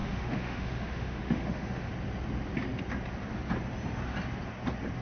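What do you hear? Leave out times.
Illinois Central Gulf GP8 diesel-electric locomotive, with an EMD 567-series two-stroke diesel, rumbling as it pulls a string of passenger coaches past.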